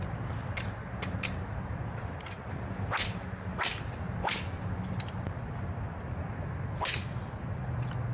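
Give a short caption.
Four sharp cracks.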